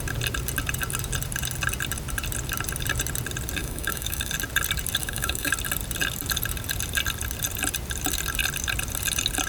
Sound effects > Natural elements and explosions
Sodacan fizz (RAW)
Subject : A tall 33cl soda can, recorded pointing slightly down to the opening. Date YMD : 2025 July 23 In the Early morning. Location : France indoors. Sennheiser MKE600 P48, no filter. Weather : Processing : Trimmed and normalised in Audacity.
Shotgun-microphone, 33cl, coke, Shotgun-mic, Sennheiser, Single-mic-mono, tall-soda-can